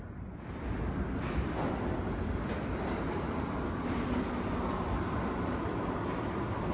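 New York City subway train moving along the station platform: a loud, steady rumble and rush of wheels on rails that sets in about half a second in, with a faint high whine over it later on.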